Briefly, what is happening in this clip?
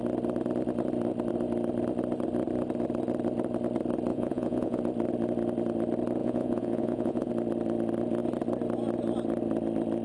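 Yamaha Banshee quad's two-stroke twin engine running close to the microphone.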